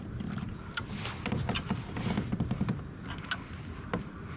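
Sharp clicks and knocks of a rod and spinning reel being handled aboard a kayak, with a quick run of ticks about one and a half seconds in, over a steady low wind rumble on the microphone.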